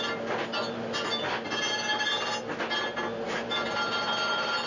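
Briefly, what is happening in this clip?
Chipping hammer striking the welded corners of a quarter-inch steel plate box, knocking slag off 7018 stick welds: rapid, irregular taps, the plate ringing after each, over a steady low hum.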